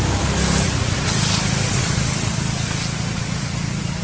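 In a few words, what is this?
rumble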